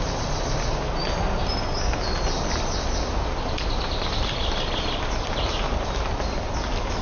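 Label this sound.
songbird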